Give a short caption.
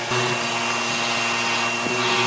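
Hollow-chisel mortiser running with a steady motor hum while its square chisel and auger bore into reclaimed railway-sleeper hardwood. Three longer stretches of louder cutting noise come as the chisel is plunged, and there is a single sharp click late on.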